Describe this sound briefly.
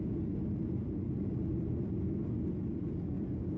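Steady cabin noise of a Boeing 737-800 climbing after takeoff, heard inside the cabin: the low, even rumble of its two CFM56-7B26 turbofans and the airflow over the fuselage, unchanging throughout.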